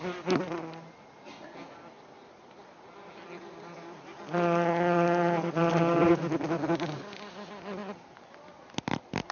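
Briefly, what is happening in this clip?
Yellowjacket wasps buzzing in flight close to the microphone.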